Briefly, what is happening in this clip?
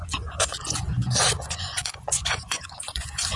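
A child eating chicken rice porridge with a metal spoon.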